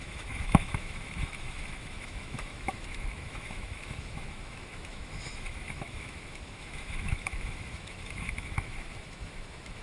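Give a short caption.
Mountain bike riding down a dirt singletrack: the steady rumble of the tyres on the dirt.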